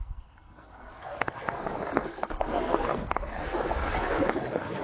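Someone wading in a shallow creek, water sloshing and splashing around the legs. It starts about a second in and grows louder.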